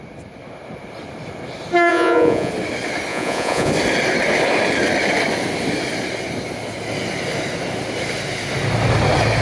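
A Metro-North push-pull train passing close on the near track. It sounds a short horn blast about one and a half seconds in, then runs by with steady, loud wheel-on-rail noise. Near the end the low drone of the diesel locomotive pushing at the rear joins in.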